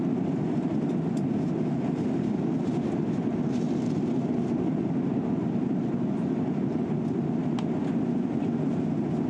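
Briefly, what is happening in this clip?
Steady cabin noise of an Airbus A330-300 in flight, heard from a window seat: an even, unbroken rumble of engines and airflow.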